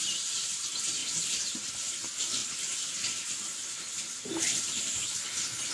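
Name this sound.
running water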